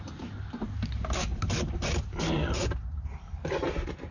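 Hand ratchet wrench clicking through a run of about five quick strokes, a third of a second apart, loosening the bolts that hold the car's centre console. Quieter rattling follows near the end.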